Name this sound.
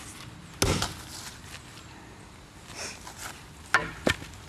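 axe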